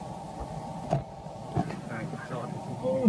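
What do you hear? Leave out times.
People talking in the background.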